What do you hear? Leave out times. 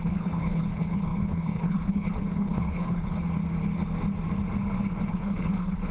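Motorcycle engine running under way.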